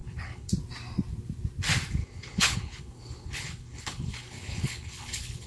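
Cardboard boxes being handled: scattered short taps and rustles over a low steady hum.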